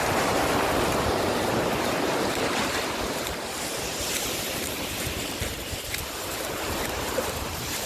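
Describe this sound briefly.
Sea surf washing up the beach, with wind buffeting the microphone.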